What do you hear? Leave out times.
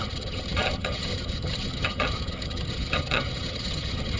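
A bicycle in motion heard from a camera mounted on the bike: a steady low rumble of tyres on the path and wind on the microphone.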